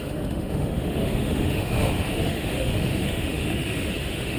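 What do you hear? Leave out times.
Wind rushing over the microphone and a Santa Cruz Tallboy LT mountain bike's tyres rolling on a dirt trail.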